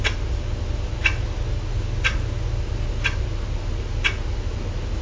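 A clock ticking steadily about once a second over a low steady hum.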